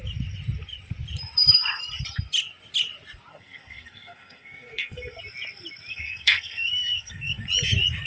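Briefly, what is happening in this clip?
Birds chirping and calling over a steady high-pitched chorus.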